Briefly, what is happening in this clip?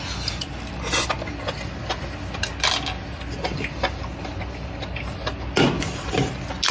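Light scraping and tapping against a hot sandwich maker.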